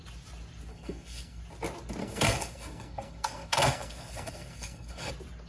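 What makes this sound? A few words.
knock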